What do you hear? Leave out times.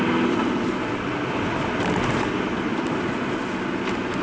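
A vehicle's engine and road noise heard from inside the cabin while driving in city traffic.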